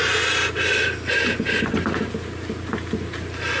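Bristle brush scrubbing and mixing oil paint on a palette: a series of short, soft scratchy swishes, busiest in the first couple of seconds.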